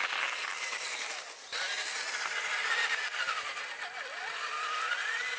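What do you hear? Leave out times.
Electric motor and gear whine of an HG P407 radio-controlled truck, the pitch rising and falling as the throttle changes, over a steady hiss of the truck driving on snow.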